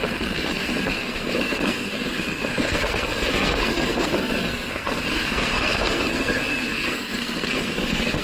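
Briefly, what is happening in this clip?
Mountain bike riding down a dirt trail, heard close up from the rider's camera: a steady rush of tire and wind noise with frequent knocks and rattles as the bike runs over bumps.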